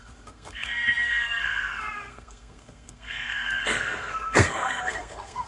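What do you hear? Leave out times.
A cat yowling.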